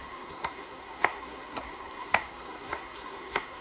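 A kitchen knife chopping purslane stems on a cutting board: six separate chops, roughly one every half second to second.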